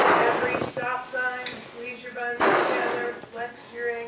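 A man blowing up a rubber balloon by mouth: two loud breaths, one at the start and one about two and a half seconds in, with a voice talking between them.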